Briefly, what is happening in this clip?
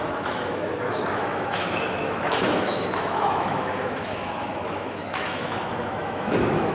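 Table tennis ball clicking off bats and the table in rallies, one short sharp tick after another, over steady background voices in a sports hall.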